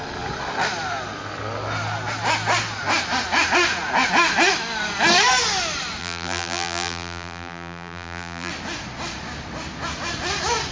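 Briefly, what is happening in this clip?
Mugen Seiki MBX6R 1/8-scale nitro buggy's small glow engine revving up and down as it is driven, its high-pitched whine rising and falling over and over with the throttle.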